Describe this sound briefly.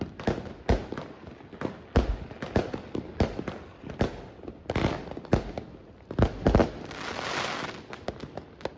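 Many fireworks and firecrackers going off at once across the neighbourhood: an unbroken barrage of overlapping bangs, pops and crackling.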